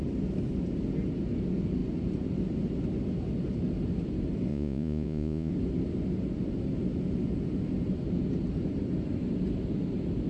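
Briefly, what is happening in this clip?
Steady, deep cabin drone of an airliner in flight, the engines and rushing airflow heard from inside the cabin at a window seat.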